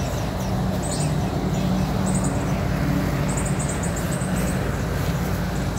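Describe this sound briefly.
Outdoor ambience: a steady low hum underneath.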